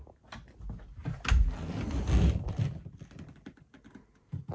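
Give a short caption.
Handling noise from a handheld camera being carried through a boat's cabin: irregular clicks, knocks and rustling.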